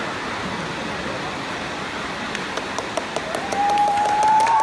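Crowd murmur echoing in a sports hall. From about two and a half seconds in, scattered claps build up, and near the end comes a long whistle that rises in pitch.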